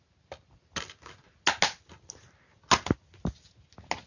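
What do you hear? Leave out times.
Plastic Blu-ray case being handled and turned over in the hand: scattered clicks, taps and short rustles.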